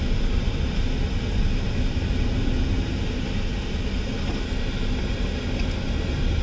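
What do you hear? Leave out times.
Engine and tyre noise of a moving car heard from inside the cabin: a steady low rumble that holds even throughout.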